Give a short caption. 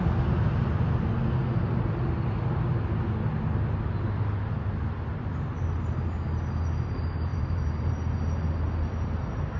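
A road vehicle's engine rumbling low as it passes.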